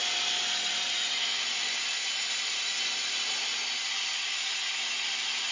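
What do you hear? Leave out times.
Steady hum and hiss of running machine-shop equipment.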